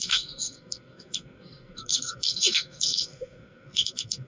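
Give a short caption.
Small magnetic metal balls clicking and rattling against each other as hand-built magnetic-ball pieces are snapped together and a strand of balls is wrapped on. Sharp separate clicks and short rattling runs, ending in a quick series of crisp clicks.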